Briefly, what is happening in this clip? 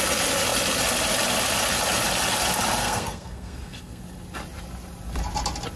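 Water rushing under pressure out through a water source heat pump's open line strainer into a small plastic bucket during a back flush, clearing muck from the clogged strainer.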